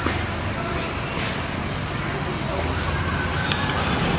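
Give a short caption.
Steady high-pitched insect drone.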